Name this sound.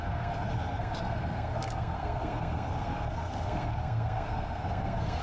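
diesel locomotive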